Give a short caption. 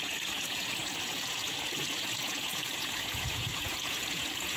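Steady trickling hiss of water in a flooded rice paddy.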